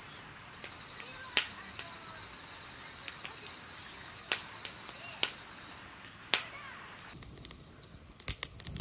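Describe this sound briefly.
Insects, crickets by their sound, trilling in one steady high tone.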